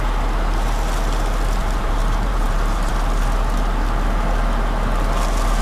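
Steady engine hum and hiss inside a parked car with its engine idling, as heard through a dashcam's microphone.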